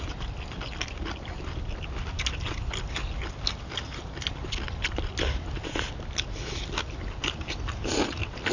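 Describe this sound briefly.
People eating noodles in broth: several loud slurps of the noodles.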